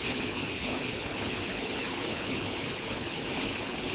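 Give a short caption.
Hail mixed with rain pelting a balcony deck, its potted plants and a glass door in a short squall.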